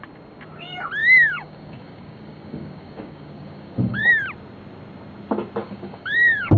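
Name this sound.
kitten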